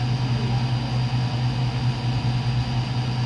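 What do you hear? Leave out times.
A steady low hum that stays the same throughout, with no speech or cheering.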